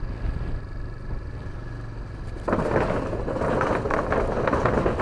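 Motorcycle running along the road, then about halfway through its tyres roll onto the wooden plank deck of a steel suspension bridge and the loose boards clatter loudly.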